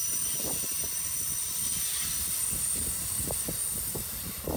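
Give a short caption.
An Amtrak Northeast Regional's passenger cars roll past and draw away. A steady rumble of wheels on rail carries thin, high wheel squeal that fades early, and the train noise slowly dies down as the last car goes by.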